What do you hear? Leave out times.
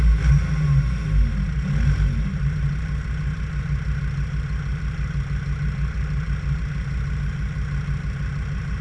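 A vehicle engine idling steadily.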